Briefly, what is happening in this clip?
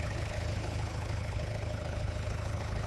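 Hyundai Tucson engine idling steadily, heard from underneath the car near the exhaust.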